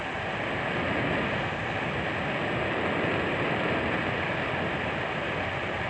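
Diesel generator running, heard as a steady, even machinery noise that fills its engine room.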